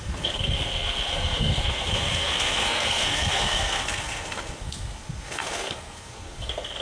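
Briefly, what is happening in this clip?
Kunray 72-volt electric motor of a Kawasaki quad converted to electric drive, giving a steady high whine as it drives the quad. The whine cuts out and comes back several times.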